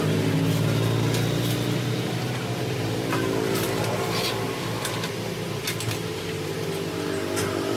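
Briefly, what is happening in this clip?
Scraping strokes across a fibre door panel, like sanding or rasping.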